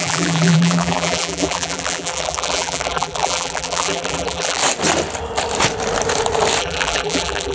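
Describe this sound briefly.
Plastic mailer bag being torn open and crumpled by hand: a continuous crinkling and crackling of thin plastic.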